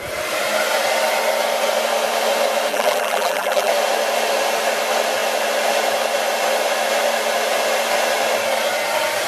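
Handheld hair dryer switched on and running steadily, a rush of air over a steady motor hum, then switched off near the end as it winds down.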